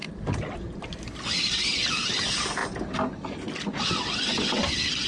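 Hissing wash of sea water around a small boat, swelling twice, with a few light knocks in between.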